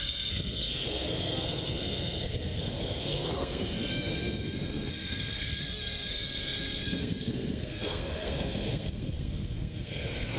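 Zipline trolley running along a steel cable, a steady whirring rush mixed with wind on the microphone, with a faint high whine over it.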